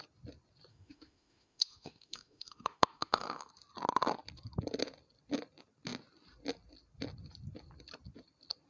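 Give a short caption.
Close-miked ASMR crunching: hard, brittle pieces bitten off and chewed, a rapid run of sharp crunches with short pauses between bites.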